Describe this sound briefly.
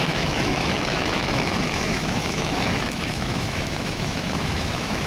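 Steady rain falling, an even hiss.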